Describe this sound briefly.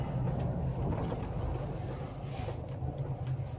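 Police patrol car driving, its engine and road noise heard from inside the cabin as a steady low hum, with a few sharp knocks.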